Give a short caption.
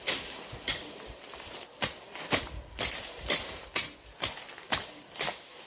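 Machete cutting through grass and weeds close to the ground.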